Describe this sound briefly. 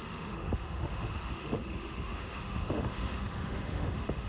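Combine harvester running steadily as it cuts wheat, a steady engine hum with a high whine from the machine. Heavy wind buffets the microphone throughout.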